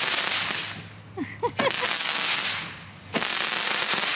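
A handheld Roman candle firing. Each shot starts suddenly and is followed by about a second of hissing from the burning charge, three times in a row, with short lulls between.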